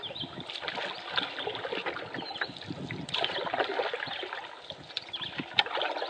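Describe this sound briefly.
Canoe paddle strokes in shallow water.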